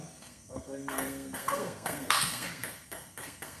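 Table tennis ball being struck by bats and bouncing on the table in a practice rally: a run of sharp clicks, the loudest just after two seconds in.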